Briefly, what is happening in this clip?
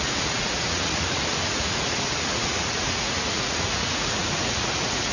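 Steady, even hiss like static, spread across all pitches, with no change in level and no distinct sounds in it.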